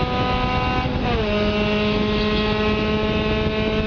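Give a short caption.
Honda CRX Si race car's four-cylinder engine heard from inside the cockpit at full throttle, its pitch steady to slowly rising.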